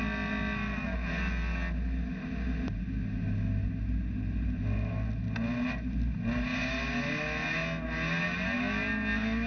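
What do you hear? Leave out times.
Spec Miata's four-cylinder engine heard from inside the cabin, driven hard, its pitch rising and falling as the revs climb and drop.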